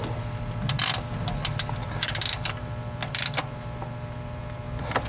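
Ratchet wrench clicking in a few short bursts as it runs down a small M6 bolt.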